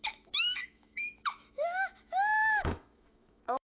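A string of short, high-pitched voice-like cries, each rising and falling in pitch, with a sharp click about three-quarters of the way through; the sound cuts off suddenly just before the end.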